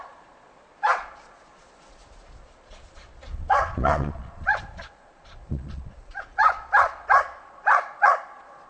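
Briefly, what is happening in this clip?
A hunting laika barking at a lynx it has treed.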